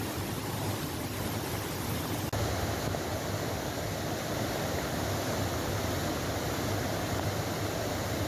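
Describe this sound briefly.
Waterfall plunging into a rock pool.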